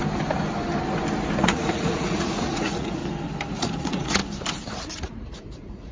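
Office printer running as it prints a page: a steady mechanical whir with a few held tones. About four seconds in it stops, and the printed sheet is pulled from the output tray with paper rustling and a few clicks.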